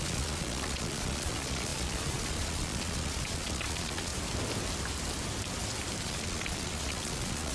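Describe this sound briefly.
Steady rain with scattered sharp drop ticks.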